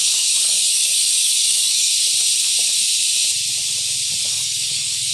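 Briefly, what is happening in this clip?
Dense, steady chorus of insects in the forest, a high shrill hiss.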